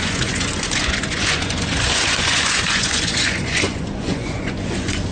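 Clear plastic film on a diamond painting canvas crinkling and rustling as it is handled, loudest around two to three seconds in, then fainter.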